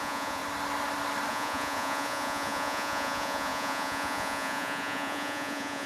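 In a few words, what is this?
vacuum cleaner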